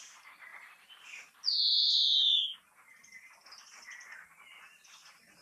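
European greenfinch singing: soft twittering trills, with one loud drawn-out buzzy wheeze falling in pitch about one and a half seconds in, lasting about a second.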